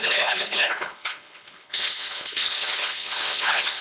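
Men's voices, then about two seconds in a loud, steady rasping noise starts abruptly: a hand chain hoist ratcheting as it lifts a stripped V8 engine block.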